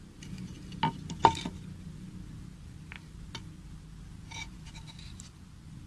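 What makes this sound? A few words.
handling noise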